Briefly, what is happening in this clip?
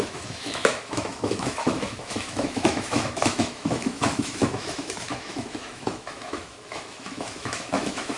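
Young Labradoodle puppies playing.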